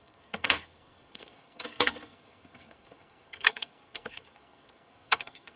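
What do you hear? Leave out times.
Metal clinks, clicks and rattles of a Snow Peak IGT table frame and its legs being handled and assembled.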